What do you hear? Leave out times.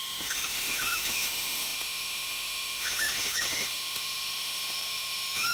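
Sandpaper squeaking against the steel of a chopper blade during wet hand sanding, in four short bouts of squeaks, over a steady high hum.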